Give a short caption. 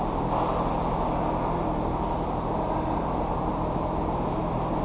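Steady low rumble with a faint hum, the background noise of a large indoor ice rink.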